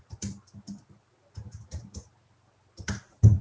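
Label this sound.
computer keyboard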